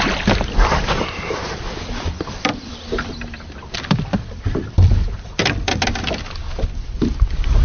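Water splashing as a hooked bass thrashes at the surface beside a boat, then short knocks and clatter as the fish is swung aboard and handled, the loudest knock about halfway through. A low wind rumble sits under it all.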